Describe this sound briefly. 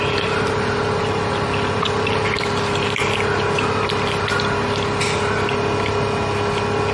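A person eating rice and chili tempeh orek by hand: quiet chewing with scattered small clicks, over a steady hum.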